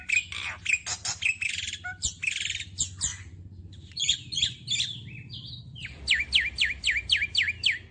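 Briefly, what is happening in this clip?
Black-winged starling singing loudly in a long run of rapid repeated notes, trills and chattering whistled phrases.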